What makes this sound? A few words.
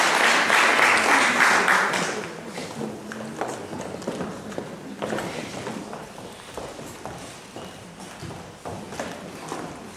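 applause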